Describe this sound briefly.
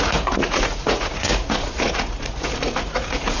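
Rustling of clothing and shuffling footsteps, with scattered small clicks and knocks at uneven intervals.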